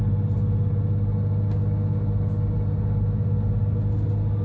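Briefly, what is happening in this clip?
TER diesel railcar running along the line, heard from inside the passenger carriage: a steady engine drone over the rumble of the running gear.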